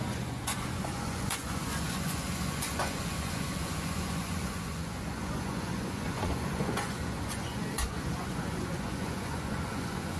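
Home fries and an omelet sizzling on a commercial flat-top griddle over a steady low hum. Scattered sharp clicks and taps of a metal spatula on the steel come through, the loudest about eight seconds in and two more near the end.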